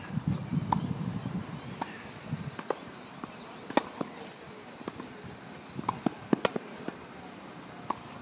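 Tennis rally: sharp strikes of the ball off the racquets and ball bounces, single cracks a second or more apart, with the loudest about halfway through and again near the end.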